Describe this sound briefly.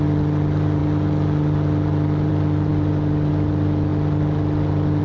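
Helio Courier's geared six-cylinder engine and propeller running at takeoff power through the ground roll on grass and the lift-off.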